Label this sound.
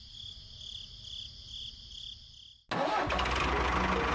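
tractor engine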